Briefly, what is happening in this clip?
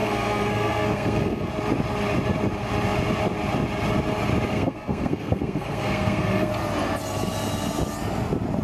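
1999 International digger derrick truck's engine running steadily, driving the Altec derrick's hydraulics.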